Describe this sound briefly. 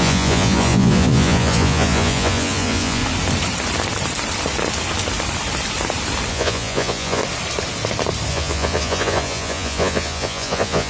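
Steady rain falling, an even hiss with the patter of individual drops.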